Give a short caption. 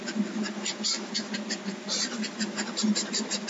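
Felt-tip marker drawing a jagged line on paper.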